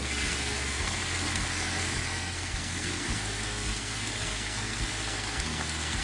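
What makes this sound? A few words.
frying food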